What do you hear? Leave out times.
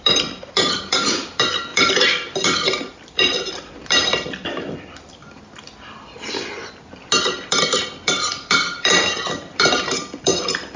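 Metal spoon and fork clinking and scraping against a ceramic plate during a meal, an irregular run of short clicks, with chewing between.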